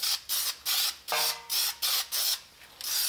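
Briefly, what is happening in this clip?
Rubbing and handling of metal brackets in a thin foil pan.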